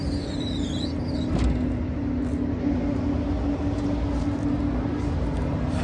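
Heavy diesel engine idling steadily: a constant low rumble with an even hum.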